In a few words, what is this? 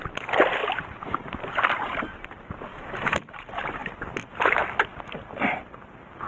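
fish splashing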